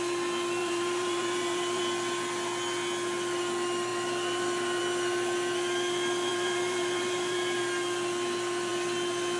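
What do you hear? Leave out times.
Rotary carpet-extraction machine and its suction hose running during hot-water carpet cleaning: a steady hum with a higher whine that wavers slightly in pitch.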